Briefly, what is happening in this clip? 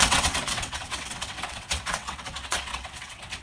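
Fast typing on a computer keyboard.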